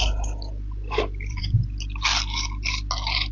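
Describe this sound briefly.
Plastic packaging rustling and crinkling as it is handled.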